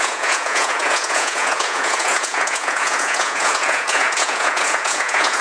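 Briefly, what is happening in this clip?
Audience applauding: dense clapping that breaks out all at once and keeps up steadily.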